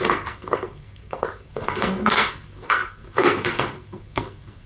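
Clear plastic blister packaging of a set of Christmas baubles crackling and clicking irregularly as it is handled and pried at, with the sharpest crack about two seconds in.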